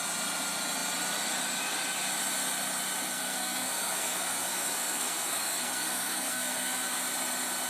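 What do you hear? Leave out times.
Sawmill running steadily while cutting a log.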